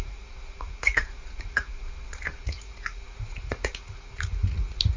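Close-miked mouth sounds: irregular wet tongue and lip clicks and smacks, with a few low muffled bumps against the microphone near the end.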